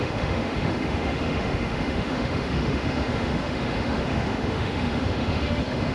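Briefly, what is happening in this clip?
Street traffic on a wet road: a steady low rumble of buses and vehicles.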